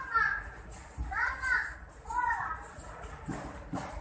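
A young child's voice giving three high-pitched calls, each rising and falling in pitch, about a second apart.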